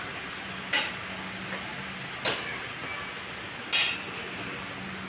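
Tips of stick crutches tapping on a hard floor with each step of a crutch walk: three sharp taps about a second and a half apart, then a fainter one near the end, over a faint steady hum.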